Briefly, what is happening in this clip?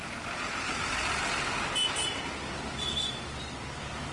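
Bus engines running at the roadside, with a bus driving close past.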